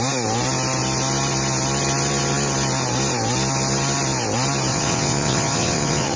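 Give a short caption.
Small two-stroke New Paxton chainsaw running with its chain mostly off the wood.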